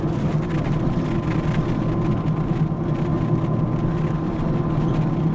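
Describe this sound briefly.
Mitsubishi Fuso Aero Midi-MK (PA-MK25FJ) city bus's diesel engine under way.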